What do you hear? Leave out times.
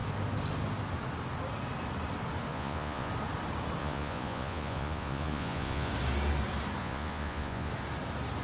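Steady city road traffic: cars passing.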